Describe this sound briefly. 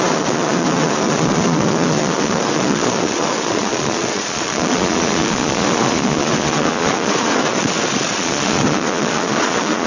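Wind buffeting the microphone.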